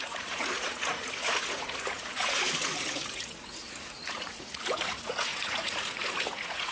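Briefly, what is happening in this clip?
Hands scrubbing and swishing bunches of jjokpa (small Korean green onions) in a basin of water.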